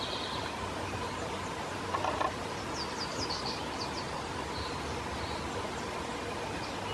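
Three quick knocks, about two seconds in, from a pileated woodpecker's bill striking the rotting wood of a stump as it digs for grubs. Faint small-songbird trills sound in the background over a steady hiss.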